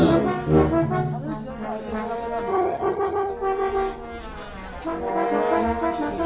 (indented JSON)
{
  "title": "he Affiliated Senior High School of National Chi-Nan University, Taiwan - Many students practice",
  "date": "2016-03-27 15:36:00",
  "description": "orchestra, Many students practice",
  "latitude": "23.97",
  "longitude": "120.95",
  "altitude": "437",
  "timezone": "Asia/Taipei"
}